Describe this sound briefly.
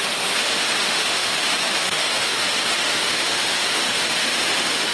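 A volcanic lahar, a rain-triggered mudflow of water, mud and rocks, rushing steadily down a river channel.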